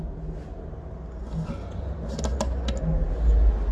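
A hot soldering iron's tip is pressed against a plastic sticker on a metal power-supply case to burn holes in it. A few light clicks come a little past halfway, over a low handling rumble that grows toward the end.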